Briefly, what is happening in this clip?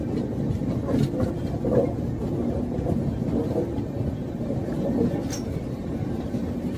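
Passenger train running at speed, heard from aboard the coach: a steady deep rumble of wheels on rails, with a few sharp clicks scattered through it.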